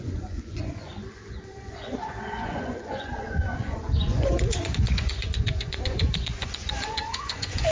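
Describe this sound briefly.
Puppies play-fighting on gravel.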